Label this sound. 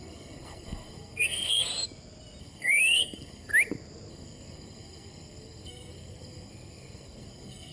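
whistle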